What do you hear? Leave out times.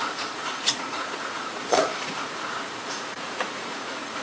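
Hands handling wiring and tools under a car's dashboard.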